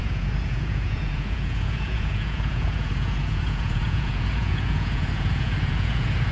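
Steady outdoor background noise: a continuous low rumble with an even hiss above it and no distinct events.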